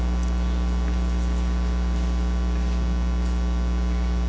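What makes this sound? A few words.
mains hum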